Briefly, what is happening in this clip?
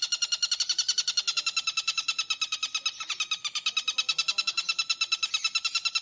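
Oriental dollarbird (tengkek buto) call: a fast, continuous rattling trill on one steady pitch.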